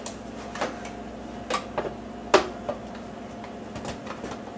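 Irregular clicks and knocks from a home soda maker and its bottle being handled and fitted back into place, about five in all, the sharpest about halfway through, over a steady low hum.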